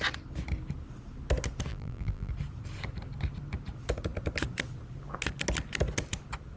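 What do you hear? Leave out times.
Typing on a computer keyboard.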